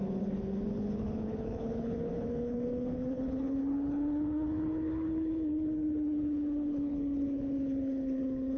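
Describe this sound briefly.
A vehicle engine running at a steady, even pitch.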